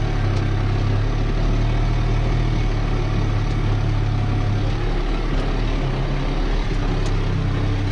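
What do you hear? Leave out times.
New Holland TT4.65 tractor's diesel engine running steadily under load while pulling a mounted plough, heard from inside the cab.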